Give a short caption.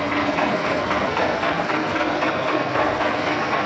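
Industrial continuous fryer line running: a loud, steady machine noise with a faint constant hum underneath.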